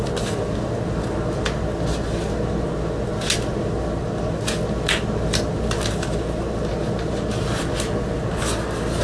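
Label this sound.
record sleeve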